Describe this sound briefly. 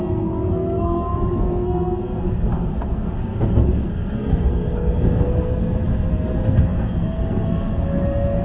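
Keihan 7200 series electric train running: its motor whine climbs slowly and steadily in pitch as the train gathers speed, over a steady rumble of wheels on rail.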